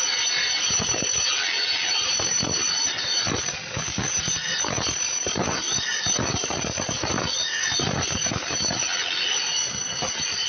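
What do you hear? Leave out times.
Steel katar blade being ground on a motor-driven abrasive grinding wheel: a continuous, high-pitched metal-grinding screech that wavers as the blade is pressed and moved across the wheel.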